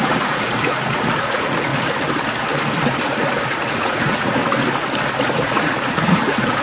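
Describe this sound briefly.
Small mountain creek running over rocks, a steady rush of water with no change throughout.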